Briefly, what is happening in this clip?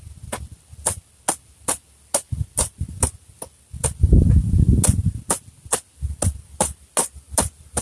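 Hand hoe chopping into soil and weeds, dull thuds coming in clusters with pauses between.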